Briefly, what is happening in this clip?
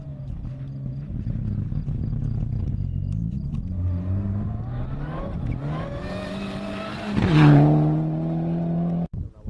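Mitsubishi Lancer Evolution rally car on a gravel stage.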